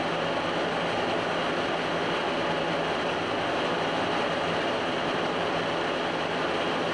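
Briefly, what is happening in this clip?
Metal lathe running, skimming the worn copper commutator of a tractor starter armature. A steady, loud machine noise with a low hum.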